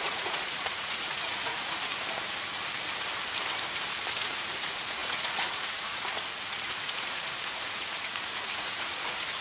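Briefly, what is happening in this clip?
Steady rain falling on the surface of a small garden fish pond.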